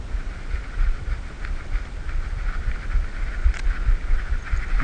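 Rapid, irregular thumps from a trotting dog's steps jolting a GoPro Hero3 strapped to its back, growing stronger toward the end, with one sharp click near the end.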